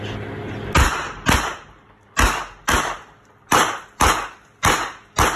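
Handgun fired eight times as four quick double taps, the two shots in each pair about half a second apart, with a short echo after each.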